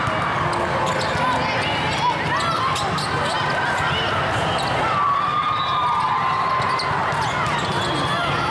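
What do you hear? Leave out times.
Echoing hubbub of a large sports hall during indoor volleyball play: many voices of players and spectators, volleyballs being struck and bouncing, and several short sneaker squeaks on the court floor.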